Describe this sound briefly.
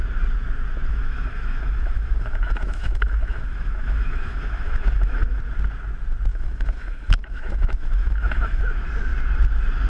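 Wind rumbling over a moving action camera's microphone and the steady rush of sliding over snow as the wearer rides fast down a ski slope, with a few sharp clicks.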